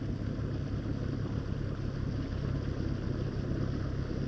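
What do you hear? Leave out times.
Glastron 1700 runabout's engine droning steadily as the boat approaches across the water.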